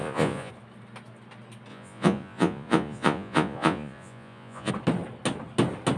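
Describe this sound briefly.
Close-miked chewing of sisig and rice.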